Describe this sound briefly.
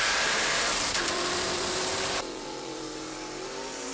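Twin-turbocharged Ford 5.0 Coyote V8 in a Mustang, revving hard at full throttle with its pitch climbing.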